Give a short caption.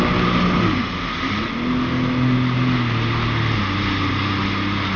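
Sea-Doo RXT 260iS jet ski's supercharged three-cylinder four-stroke engine running at speed, its pitch rising and falling again and again as the throttle is opened and eased off, over a steady rush of water and wind.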